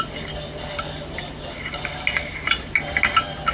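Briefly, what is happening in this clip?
Plastic Gunpla wing parts clicking and clinking against each other and the glass wall as they are worked into place inside a glass bottle.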